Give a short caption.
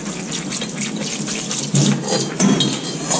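Water from a hand-held sink spray nozzle hissing over stainless steel milking-machine parts and the steel sink. Several sharp metallic clanks of the parts knocking against steel break in now and then.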